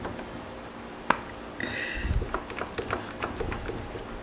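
Steel gib and saddle parts of a Burke #4 horizontal milling machine handled by hand: a sharp metallic click about a second in, then a brief scrape and a run of small clicks and taps as the gib is worked in its dovetail.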